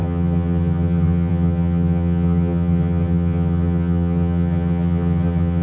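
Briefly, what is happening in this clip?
Ambient sound-design drone.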